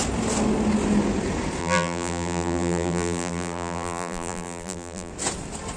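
Street traffic ambience: a steady rumble of passing vehicles, with a few short clicks and knocks.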